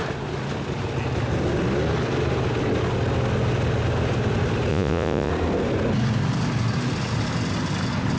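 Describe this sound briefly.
Enduro dirt bike engines revving hard under load as the bikes are pushed and ridden through mud and water.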